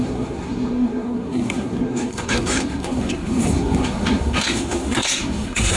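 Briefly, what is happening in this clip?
Metalworking at a bench vise, with a flat steel bar being bent and worked.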